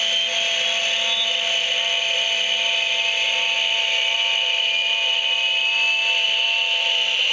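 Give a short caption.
Haynes build-your-own jet engine model running through its timed cycle. Its small electric motor whirs loudly as it spins the plastic fan and compressor stages, almost overpowering the model's jet sound.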